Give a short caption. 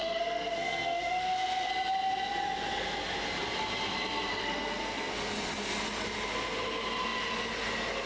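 Two coupled Class 387 Electrostar electric multiple units pulling away, their traction motors giving a whine that rises steadily in pitch as the train gathers speed, over the steady running noise of the train.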